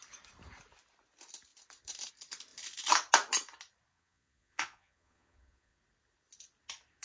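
Rustling and rasping handling noises, loudest about two to four seconds in, followed by a sharp click and a few lighter clicks near the end.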